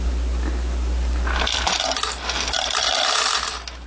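WOPET automatic pet feeder dispensing two portions of dry kibble, the pellets clattering into its stainless steel bowl in two bursts starting about one and a half seconds in.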